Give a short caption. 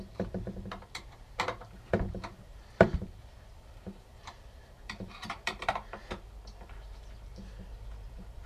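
Irregular clicks and knocks of wooden pieces and tools being handled.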